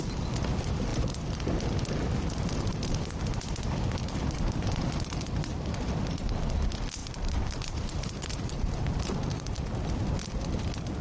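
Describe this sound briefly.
Water lapping and rippling at the surface: a steady hiss with many irregular small splashes and crackles.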